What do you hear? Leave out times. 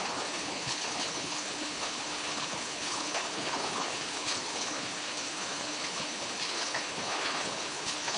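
Automatic syringe packaging machine running: a steady hiss over a low steady hum.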